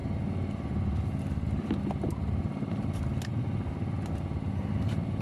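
A small engine on a fishing boat running steadily with a low, even hum, with a few light clicks scattered over it.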